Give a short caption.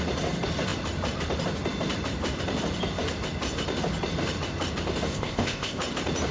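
Open-top hopper cars of a unit rock train rolling past close by, steel wheels clicking steadily over the rails with a continuous rumble.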